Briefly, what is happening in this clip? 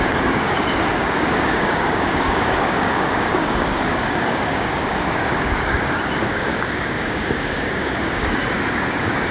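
Steady rushing of flowing creek water.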